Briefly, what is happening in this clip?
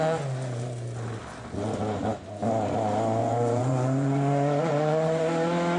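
Rally cars driven flat out on a tarmac stage.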